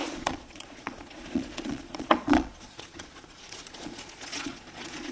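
Crinkling and rustling with scattered sharp clicks, the loudest a little past halfway, over a faint steady hum.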